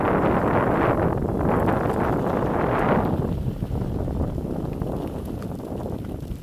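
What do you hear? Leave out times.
Mountain bike rolling downhill on a gravel forest track: tyres crunching and the bike rattling over the bumps in quick irregular knocks.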